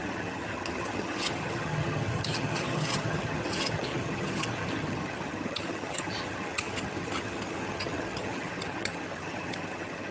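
A spoon scraping and tapping against a small metal tin of soft, setting cream: faint, irregular small clicks and scrapes over a steady low hiss.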